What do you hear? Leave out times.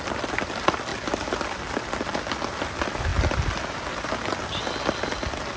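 Steady rain pattering, with scattered sharper ticks.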